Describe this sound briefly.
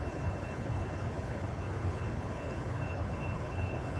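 Low steady rumble inside the rear car of an Amtrak Superliner train as it slows almost to a stop.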